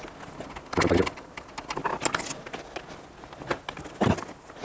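Hands handling wiring and connectors at a motorcycle's handlebar: a few sharp clicks, a louder rustle and clatter about a second in, and another click later on.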